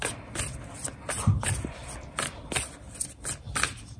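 A large tarot deck, the Light Seer's Tarot, being shuffled by hand, packets of cards passed from hand to hand with short slapping and riffling strokes about three times a second.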